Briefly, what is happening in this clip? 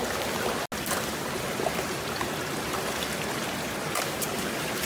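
Shallow rocky stream flowing and trickling steadily.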